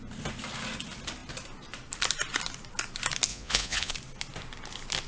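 Crinkling of a Magic: The Gathering booster pack's foil wrapper being handled, heard as a scatter of small crackles, along with light handling of a stack of trading cards.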